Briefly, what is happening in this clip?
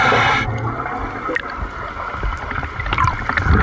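A scuba diver breathing through a regulator underwater.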